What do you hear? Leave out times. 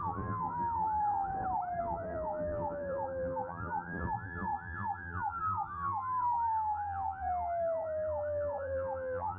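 Two emergency-vehicle sirens sounding together.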